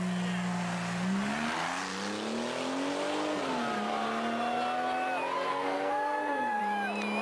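Car engine accelerating hard away from a standing start, revs climbing and then dropping sharply at gear changes, about three and six seconds in.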